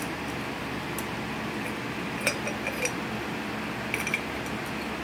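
A small glass candle holder being handled while a battery tea light is set inside it: a few faint, scattered clicks and taps of plastic against glass.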